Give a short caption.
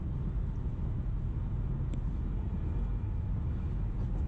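Cabin noise of a Honda City e:HEV cruising at highway speed: a steady, loud low rumble from the tyres and road.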